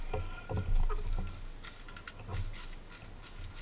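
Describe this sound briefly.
Handling noise on a rifle-mounted camera as the airsoft sniper rifle is shifted.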